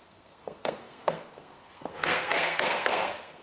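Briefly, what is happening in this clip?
A mallet tapping a wooden slatted shelf down onto the uprights of a wooden plant stand.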